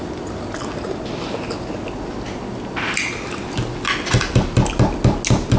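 A person chewing a mouthful of fruit salad with wet, open-mouthed smacking. It is quiet at first, then about three seconds in comes a quick run of about ten smacks, roughly five a second.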